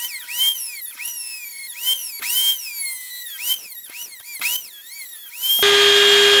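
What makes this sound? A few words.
rotary tool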